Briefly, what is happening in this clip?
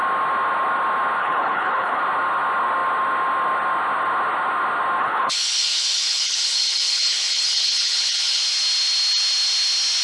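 Router spindle on a homemade CNC running with a V-bit cutting into wood: a steady high whine over a hiss of cutting.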